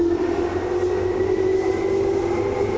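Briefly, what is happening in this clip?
Seibu 2000 series electric train accelerating.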